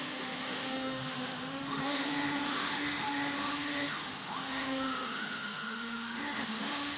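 Small electric motor of a radio-controlled model craft, a steady whine whose pitch rises and falls several times as the throttle changes.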